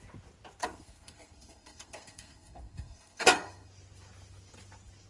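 Light knocks and ticks of a man climbing an aluminum extension ladder, one near the start and another just under a second in, with a brief louder sound about three and a half seconds in.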